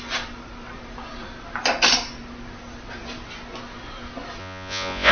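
Light metallic clinks of small bolts being handled, one clearer clink about two seconds in, then a single louder clunk near the end.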